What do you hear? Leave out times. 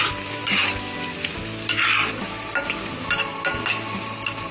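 Soy-based sauce with chicken and tofu boiling hard in a wok, bubbling and sizzling as it reduces, over a steady low hum. Scattered sharp clicks and a few short scrapes break through the bubbling.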